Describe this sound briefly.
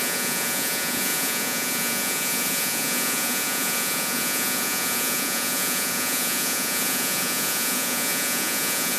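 Air spray gun hissing steadily as spray-on chrome is sprayed onto a part, over a constant mechanical hum with several fixed tones.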